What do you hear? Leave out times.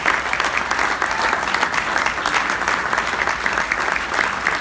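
An audience clapping steadily: dense, sustained applause from a roomful of people.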